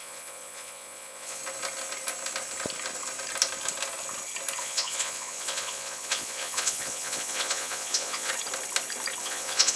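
Thin stream of water running from a kitchen tap into a stainless steel sink, louder from about a second in. Light, irregular splashy clicks come over it as a cat laps at the falling stream with its tongue.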